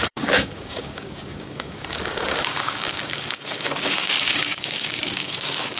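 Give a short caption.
Hands stretching, squeezing and pressing slime, making crackling, popping and tearing sounds.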